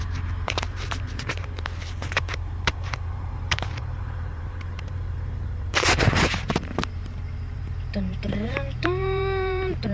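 Phone handling noise inside a car: scattered clicks and rubbing of the phone against clothing over a low steady cabin hum, with one louder rustle about halfway through. Near the end a person's voice makes a few drawn-out sounds.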